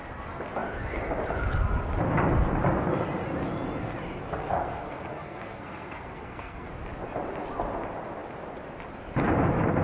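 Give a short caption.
Fireworks booming in the distance.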